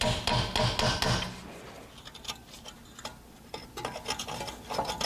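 Hammer tapping a bolt extractor onto a rusted, rounded-off wheel speed sensor bolt: a quick run of light metal taps in the first second and a half, then scattered fainter clicks.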